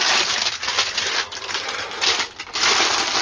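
Loud, continuous crinkling and rustling of food packaging being handled, with short breaks about one and a half and two and a half seconds in.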